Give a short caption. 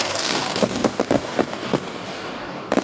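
Fireworks going off.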